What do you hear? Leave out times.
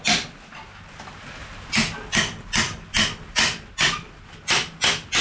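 A hammer tapping a screwdriver wedged behind the crankshaft timing-belt sprocket of a Ford Pinto engine, easing the sprocket off.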